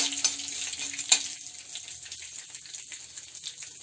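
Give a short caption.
Tempering spices (mustard seeds, cumin, chana dal) sizzling in a little hot oil in a kadai while a spoon stirs them.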